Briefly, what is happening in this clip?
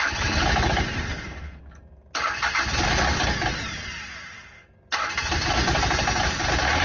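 The homemade log splitter's engine being started: two short tries that die away.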